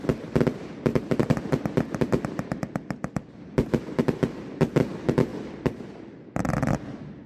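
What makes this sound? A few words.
firework cake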